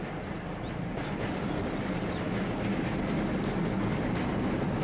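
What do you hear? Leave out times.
Class 47 diesel locomotive approaching at the head of a passenger train, its engine and wheels on the rails growing steadily louder as it nears.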